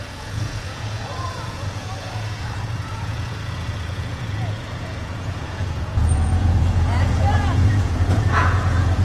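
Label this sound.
vehicle engine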